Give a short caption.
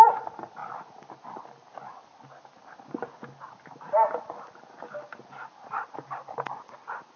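Green plastic bowl knocking and clattering in quick irregular bursts as a Border Collie noses, mouths and carries it.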